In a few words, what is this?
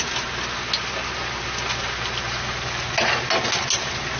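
utensils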